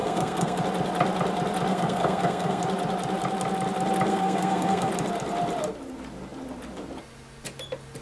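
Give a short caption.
Sewing machine top-stitching at a steady speed, its motor whining under a rapid run of needle-stroke ticks.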